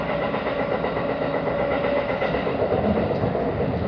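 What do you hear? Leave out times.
Tokyu Meguro Line electric commuter train heard from inside the car while running: a steady rumble of wheels on rail with a constant mid-pitched hum.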